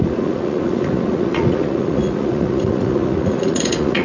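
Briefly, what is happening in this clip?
Small metallic clicks and ticks of a hand driver turning bolts into a Shimano Ice-Tech disc brake rotor on a bicycle hub.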